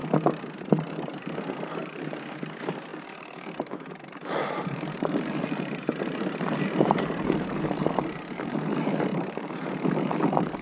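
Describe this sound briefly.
Mountain bike riding over a rough, leaf-covered forest trail: a steady rush of tyre noise with frequent sharp knocks and rattles as the bike hits rocks and roots.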